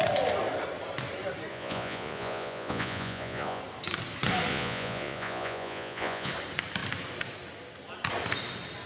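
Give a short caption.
Basketballs bouncing on a gym floor, each bounce echoing in the large hall, over background voices.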